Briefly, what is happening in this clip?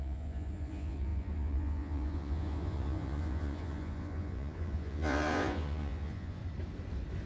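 Freight train diesel locomotive's horn sounding a crossing warning.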